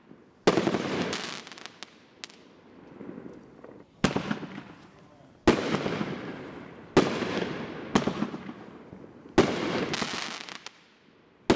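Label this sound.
firework cake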